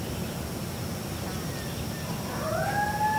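A coyote howls once, a single long howl that rises in pitch about two-thirds of the way in and then holds steady on one note.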